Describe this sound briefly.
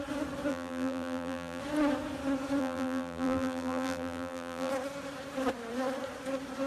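Honey bee colony buzzing steadily, with a virgin queen piping over it.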